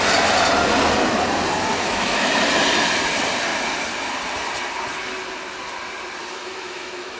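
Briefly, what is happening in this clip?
Class 854 diesel-hydraulic locomotive train approaching and passing close by.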